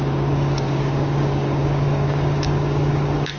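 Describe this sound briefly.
Steady low background hum.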